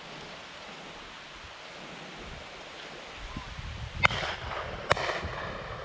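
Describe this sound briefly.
Shotguns firing at driven pheasants.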